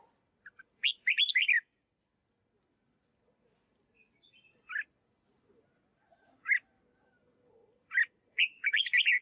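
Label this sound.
bulbul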